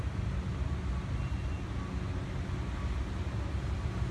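A line of cars driving past, a steady low rumble of engines and tyres.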